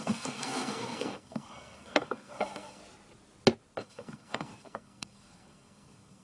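Plastic snake tubs being handled in a reptile rack: rubbing and scraping for about two seconds, then a scatter of sharp clicks and knocks, the loudest a little past halfway.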